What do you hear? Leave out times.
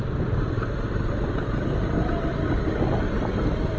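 Bajaj Pulsar 220F motorcycle's single-cylinder engine running steadily while riding at road speed, under a heavy low rumble of wind and road noise.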